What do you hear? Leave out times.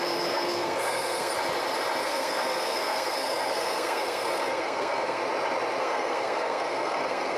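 An RC bulldozer's sound module plays a steady simulated dozer engine with track clatter.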